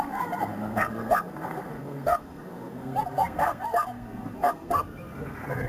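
Dog barking in short, high yips, about a dozen in quick bursts of two to four, excited barking while running an agility course.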